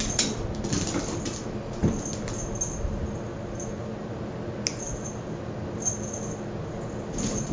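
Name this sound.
cat paws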